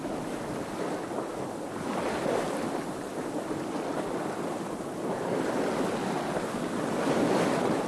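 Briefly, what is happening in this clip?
Boat sailing through water.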